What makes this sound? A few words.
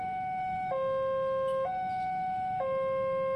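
crossing alarm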